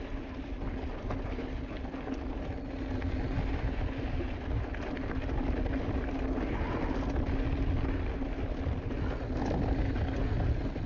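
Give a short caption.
Giant Fathom 2 hardtail mountain bike riding fast over dry dirt and gravel singletrack: tyres rumbling on the trail, the bike rattling over stones, and wind buffeting the chest-mounted camera.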